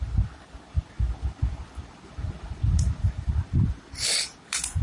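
Handling noise from a smartphone being held and turned in the hands: irregular low thumps and rubbing, a sharp click at the start, a brief rustle a little after four seconds, and two quick clicks near the end.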